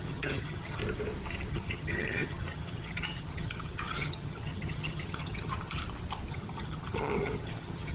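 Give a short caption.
Close-miked chewing of a soft, cheesy taco lasagna, with wet mouth sounds.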